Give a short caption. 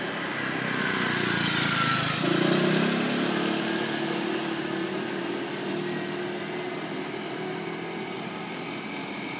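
Motor scooter passing close by and riding away.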